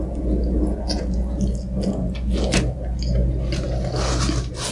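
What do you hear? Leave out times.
Close-miked chewing of pepperoni pizza, with small crunches of the crust and wet mouth clicks scattered throughout.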